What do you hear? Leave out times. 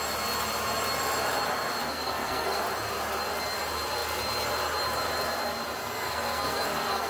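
Afoddon cordless stick vacuum running steadily as its motorized brush head is pushed back and forth over carpet, with a thin high whine in the motor noise.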